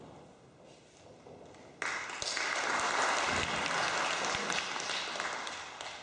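Audience applauding: the clapping starts suddenly about one and a half seconds in, holds for a few seconds, then dies away near the end.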